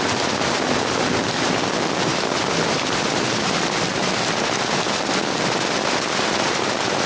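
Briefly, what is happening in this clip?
Heavy rain falling steadily on trees, grass and standing floodwater: a dense, even hiss with no let-up.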